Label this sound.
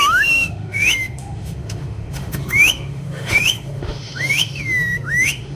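parakeet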